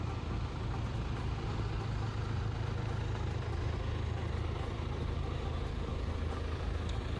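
An engine running steadily: a constant low hum under an even rushing noise.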